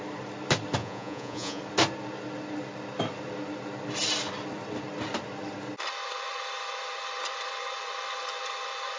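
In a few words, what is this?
TIG welder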